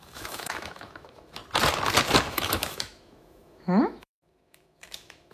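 Snack packaging being handled: rustling, then a louder burst of rapid crackly crinkling. A short sound rising quickly in pitch follows about three and a half seconds in, then a few faint clicks.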